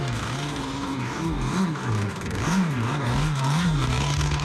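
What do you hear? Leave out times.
Small two-stroke engine of a red RC racing boat, held out of the water.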